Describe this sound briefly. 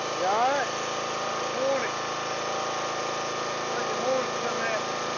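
A small petrol engine running steadily at an even speed, its held tones unchanged throughout, with short rising and falling pitched sounds scattered over it.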